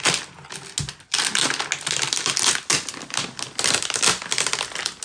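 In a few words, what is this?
transfer tape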